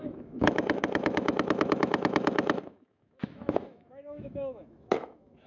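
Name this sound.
machine gun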